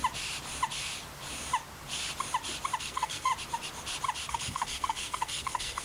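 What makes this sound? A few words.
squeaky toy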